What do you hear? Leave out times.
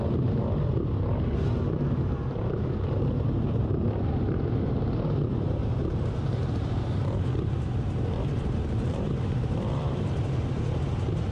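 Race car engines running on a track: a loud, continuous mix of several engines, their pitches rising and falling as they speed up and slow down.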